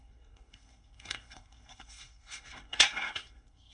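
Paper rustling as a picture book is handled and its page turned, with a few soft rustles and one sharper, louder rustle about three seconds in.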